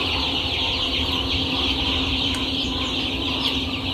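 A brooder full of five-day-old broiler breeder chicks peeping continuously, a dense chorus of many short high chirps. A steady low hum runs underneath.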